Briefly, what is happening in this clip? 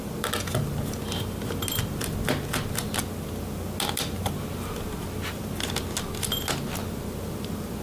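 Small Phillips screwdriver backing out the motherboard screws of a Dell Inspiron 14 7460 laptop: scattered, irregular sharp clicks and taps of the bit and screws on the board and metal chassis, over a faint low hum.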